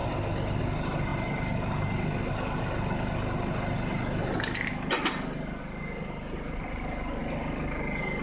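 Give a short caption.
Small portable generator engine running steadily with a constant hum.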